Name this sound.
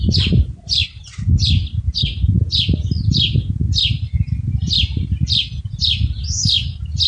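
bird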